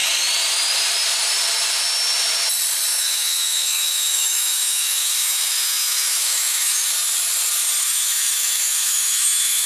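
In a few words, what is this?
angle grinder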